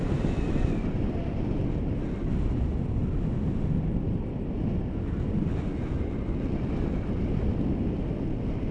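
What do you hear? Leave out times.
Airflow buffeting the camera microphone in flight on a paraglider: a loud, steady low rumble of wind noise, with a faint wavering high whistle that comes and goes.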